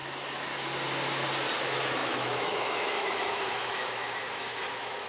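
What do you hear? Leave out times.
Colas Rail diesel track tamper DR73805 passing through at line speed.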